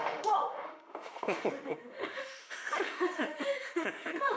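A woman laughing in a run of short bursts.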